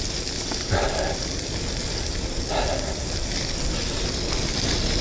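Bicycle tyres rolling over a wet gravel and mud lane, a steady crackling hiss, with a low rumble of wind on the microphone.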